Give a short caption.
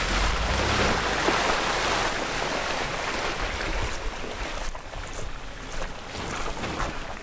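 Wind buffeting the microphone in uneven gusts, over an SUV's engine running as it crawls slowly through mud and ruts.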